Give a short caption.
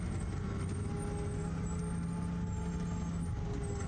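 Heavy concrete truck's diesel engine running while descending a steep dirt road, heard from inside the cab.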